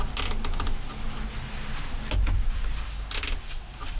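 Buttons and knobs on a QCon Pro X DAW control surface being pressed and turned: a few scattered clicks, one with a low thump a little after two seconds in.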